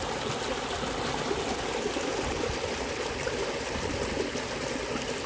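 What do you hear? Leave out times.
Small muddy stream running steadily over dirt, an even trickling and splashing of flowing water.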